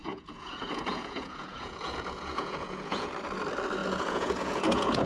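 Brushless-powered front-wheel-drive RC drag car driving back at low speed, its electric motor and gears whirring with a steady whine that grows louder as it approaches.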